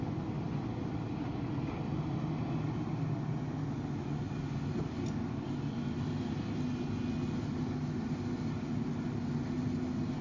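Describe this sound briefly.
Hidromek HMK 310LC tracked excavator running steadily under working load, a low, even engine rumble as it digs and loads a dump truck.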